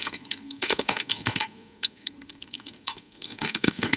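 Typing on a computer keyboard: two short runs of keystrokes separated by a pause of about a second and a half.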